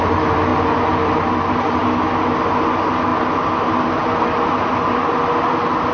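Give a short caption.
Montreal Metro Azur (MPM-10) rubber-tyred metro train running between stations, heard from inside the car: a steady running noise with a whine from the traction drive. The whine's pitch holds steady.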